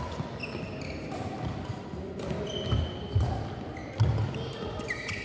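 Badminton rally: racket strikes on the shuttlecock, short high squeaks of court shoes, and thudding footfalls on the court, with a few heavier thuds in the second half.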